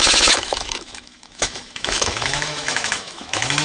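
Airsoft gun firing a short full-auto burst of about half a second, close by and very loud, right at the start. It is followed by quieter scattered clicks.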